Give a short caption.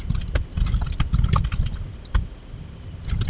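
Typing on a computer keyboard: an irregular run of key clicks as several lines of code are entered.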